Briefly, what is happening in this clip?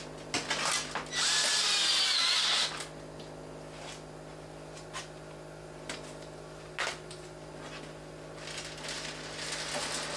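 Cordless drill driving a screw to fasten a swivel mount to a plywood seat base.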